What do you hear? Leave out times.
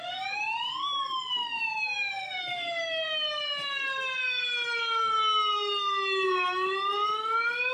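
A siren wailing.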